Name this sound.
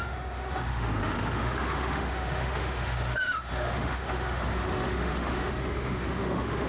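diesel engine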